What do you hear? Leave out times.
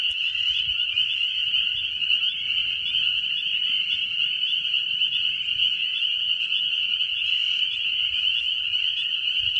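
Dense, steady spring chorus of many frogs calling at once: a continuous high, shrill wall of overlapping calls.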